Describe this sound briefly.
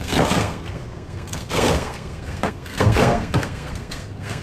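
Kitchen knife chopping spinach on a cutting board.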